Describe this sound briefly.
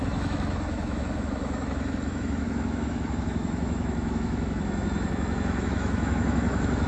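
Chinook tandem-rotor helicopter hovering low over water during a bucket water pickup, its two rotors beating with a loud, fast, even chop.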